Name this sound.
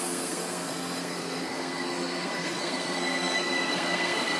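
subway train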